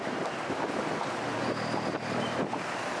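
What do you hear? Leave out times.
Riding in an open-sided tuk tuk through heavy city traffic: the tuk tuk's engine running under steady traffic noise.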